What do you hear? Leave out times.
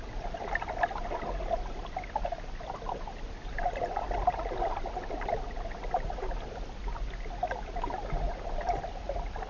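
Muffled water noise picked up by a submerged camera.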